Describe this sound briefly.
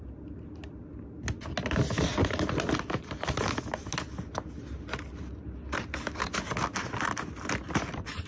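Handling of fidget toys and paper packaging.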